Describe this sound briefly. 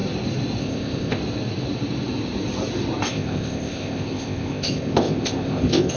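Steady loud rumble and hum of running bakery equipment.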